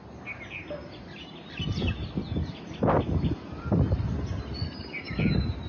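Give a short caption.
Small birds chirping in the background.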